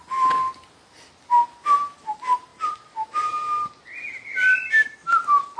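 A person whistling a tune: a string of short, steady notes that step up and down in pitch.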